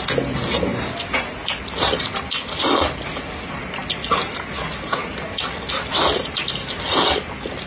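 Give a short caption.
Close-up eating sounds: wide noodles in chili oil being chewed and slurped, with many short wet mouth clicks and smacks.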